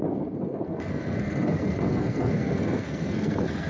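Motorcycle running at riding speed over a rough gravel track, a steady mix of engine and rushing noise. About a second in, the sound abruptly turns brighter.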